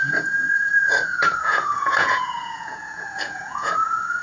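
A whistle-like tone that glides slowly in pitch, for a while two tones at once, one sinking steadily before jumping back up near the end, over light clicks and taps from small metal parts and a soldering iron being handled. One sharp click about halfway is the loudest sound.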